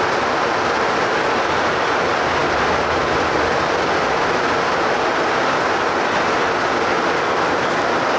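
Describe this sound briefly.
Montreal Métro MR-73 rubber-tyred train running between stations, heard from inside the car: a steady, loud running noise of the tyres on the track and the car in motion.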